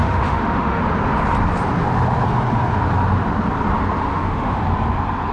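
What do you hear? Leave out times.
Road traffic on the nearby bridge: a steady wash of car and tyre noise with a low rumble that swells and fades as vehicles pass, over a thin steady high tone.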